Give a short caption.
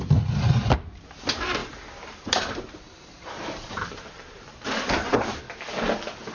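Plastic clamshell container scraping and knocking as it is set back on a wooden cupboard shelf.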